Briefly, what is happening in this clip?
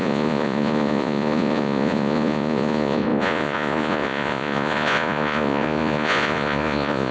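Opicina tramway's cable-hauled incline: a steady rumble and hum of the steel haulage cable running over its track rollers and the tram rolling on the rails.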